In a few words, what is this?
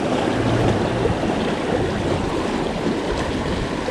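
ocean waves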